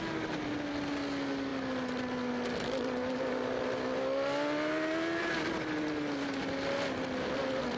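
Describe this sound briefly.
Racing motorcycle engine at high revs, heard onboard with heavy wind noise.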